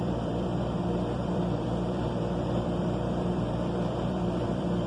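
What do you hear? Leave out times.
1991 Fedders 18,000 BTU air conditioner starting up after a year unused.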